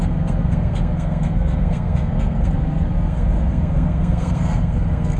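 Steady low rumble of a vehicle engine idling nearby, with faint high ticks about three times a second over it.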